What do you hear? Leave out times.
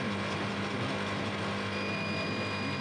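100-watt CO2 laser engraver running a job: a steady machine hum, with the laser head moving slowly on its gantry.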